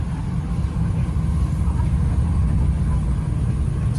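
Passenger train running along the track, heard from inside the carriage as a steady low rumble.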